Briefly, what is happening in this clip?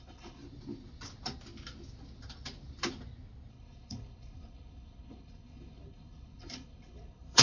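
Heavy cylinder-arm leather stitching machine sewing thick saddle-skirting leather slowly, giving separate clicks and knocks at uneven spacing rather than a steady run.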